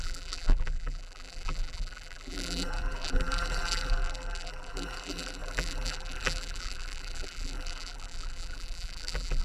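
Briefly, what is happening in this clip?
Enduro motorcycle engine revved in short repeated bursts while riding off-road.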